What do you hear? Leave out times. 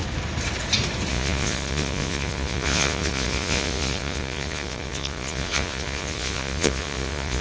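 Vehicle driving over a rough dirt road, heard from inside the cab: a steady low rumble of engine and tyres, with frequent knocks and rattles as it jolts over the bumps.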